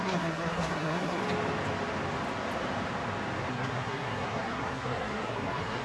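Steady engine rumble over a constant wash of noise. A low engine drone fades out about two seconds in.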